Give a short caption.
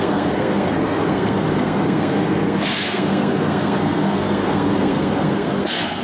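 SNCF BB 22200-class electric locomotive running at close range with a steady drone and low hum.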